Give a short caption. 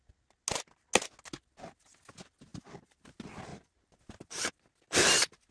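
Plywood jig pieces handled on a wooden workbench.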